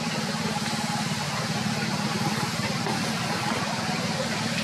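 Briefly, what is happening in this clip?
Steady outdoor background noise with a low, even hum and a few brief faint clicks.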